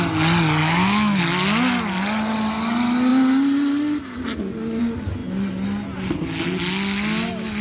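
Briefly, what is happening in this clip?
Off-road 4x4 race vehicles' engines revving hard, the pitch rising and falling again and again as they accelerate and back off, with bursts of rushing noise.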